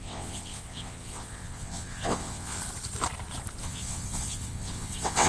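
Water buffalo grazing: scattered short crunching tears as it crops grass close to the ground, with a couple of sharper snaps a little over four and a half seconds in.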